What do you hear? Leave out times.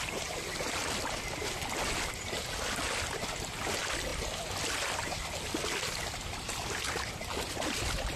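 Muddy water sloshing and splashing as a pair of bulls wade through a flooded paddy field dragging a plough, with irregular splashes from their hooves.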